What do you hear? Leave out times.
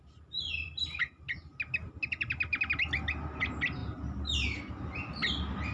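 Caged cingcoang babbler singing.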